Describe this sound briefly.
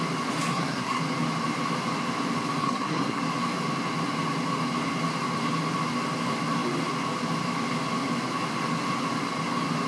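Steady machine hum with a constant high-pitched whine, and a few faint ticks.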